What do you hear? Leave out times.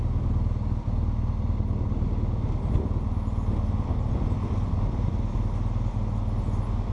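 Motorcycle engine running steadily at low riding speed, heard from the saddle as a deep, even engine note.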